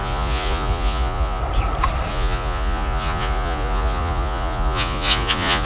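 Sharp clicks of freshwater mussel shells being handled and pried open: one about one and a half seconds in, then a quick run of them near the end. Faint bird chirps sound now and then behind them.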